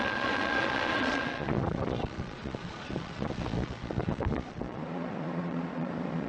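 Shipboard and sea sounds: a steady machinery drone with a high steady whine for about two seconds, then uneven wind noise with a few knocks, then a steady low engine drone from about four and a half seconds in.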